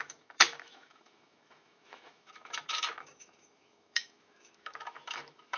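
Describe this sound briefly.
Keys hanging in a lock cylinder jangling, with the metal handle parts clicking and knocking as lock handles are fitted onto an Xpanda Aluglide security gate. A scatter of sharp clicks and short rattles.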